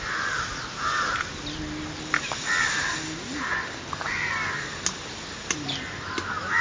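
Crows cawing over and over, a run of short harsh calls, with a few sharp clicks in between.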